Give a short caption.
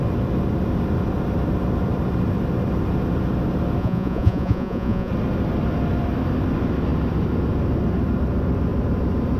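Steady engine-room machinery noise: a constant low drone and hum with a few faint steady tones, unbroken throughout.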